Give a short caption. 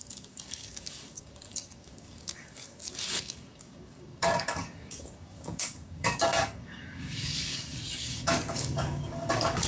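Scattered sharp clicks and taps as flower stems and a desk tape dispenser are handled on a marble countertop.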